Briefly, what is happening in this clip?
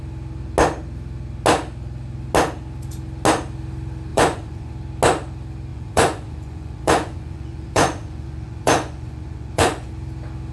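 Sledgehammer blows on hot steel on an anvil, forging a machete blank from excavator breaker-chisel steel.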